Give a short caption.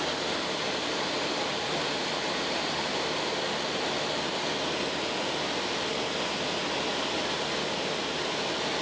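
Steady cabin noise of a Cessna 152 in flight: the Lycoming O-235 four-cylinder engine and propeller running evenly under the rush of air past the airframe, with a faint steady drone running through it.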